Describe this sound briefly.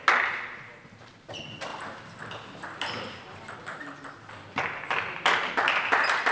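Table tennis ball clicking sharply off bats and table, each click echoing through the hall.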